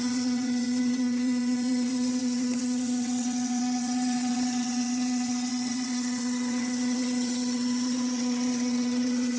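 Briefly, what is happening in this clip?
6 kW water-cooled CNC router spindle spinning up.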